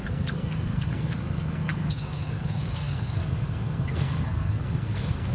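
Baby long-tailed macaque giving a high-pitched, wavering squeal about two seconds in, lasting about a second and a half, over a steady low background hum.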